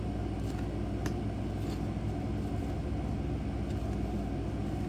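Steady low background hum, with a couple of faint clicks from trading cards being handled.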